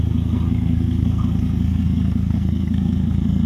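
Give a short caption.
The five-cylinder engine of a 2005 Chevrolet Colorado idling steadily with a low, even sound.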